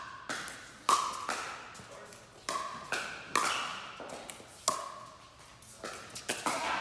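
Pickleball rally: a string of sharp, hollow pops of paddles striking the plastic ball, and the ball bouncing on the court, coming every half second to a second and echoing in a large indoor hall.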